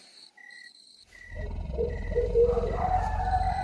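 Crickets chirping in a slow, even pulse of short high chirps. About one and a half seconds in, a low rumble and a long wavering tone come in beneath them.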